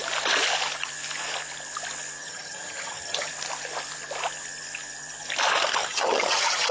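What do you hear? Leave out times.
Elephants drinking at a waterhole.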